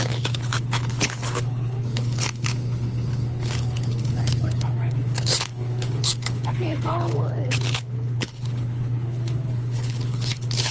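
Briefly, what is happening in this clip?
Plastic bag and plastic-wrapped meat trays crinkling and clicking as packages are handled in a refrigerated supermarket meat case, over a steady low hum and faint background voices.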